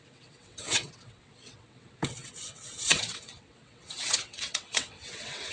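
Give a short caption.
Metal ice cream scoop scraping and digging through thick lightweight spackle in a plastic tub.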